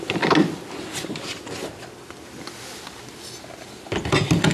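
A plate and a metal cake pan being handled: a brief knock about half a second in as the plate is laid on the pan, then, once the pan and plate are turned upside down, a quick cluster of clatters and knocks near the end as they are set down on the table.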